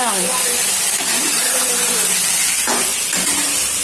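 Turmeric chicken curry sizzling in a large aluminium kadai as a metal ladle stirs it, a steady frying hiss. Two sharp clicks come about three seconds in.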